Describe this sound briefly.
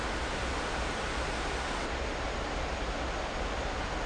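Steady rushing noise of a moored warship's ventilation fans and machinery.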